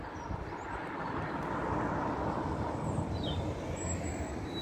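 A road vehicle passing on the street, its tyre and engine noise swelling to a peak about two seconds in and then slowly fading.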